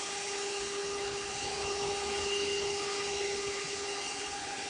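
Shark handheld vacuum cleaner running steadily: a constant motor whine over a rushing air hiss.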